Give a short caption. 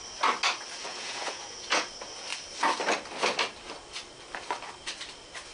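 Several short, sharp knocks and clicks at uneven intervals: handling noise from a cardboard pizza box being carried and set about.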